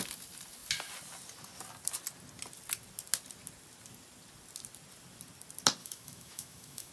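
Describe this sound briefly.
Wood fire crackling in a wood-burning stove, with irregular sharp pops spread through and a few longer, softer scraping sounds.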